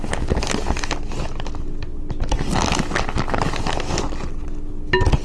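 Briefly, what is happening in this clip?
Plastic bag of Velveeta shredded cheese crinkling in several spells with short pauses between them, as the shreds are shaken out into a measuring cup.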